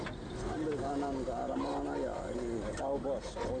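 A person talking, unclearly, over the steady low running noise of the moving vehicle.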